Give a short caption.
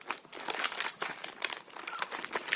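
Plastic wrapper of a Solero Red Berries ice lolly crinkling and tearing in irregular bursts as it is handled and opened.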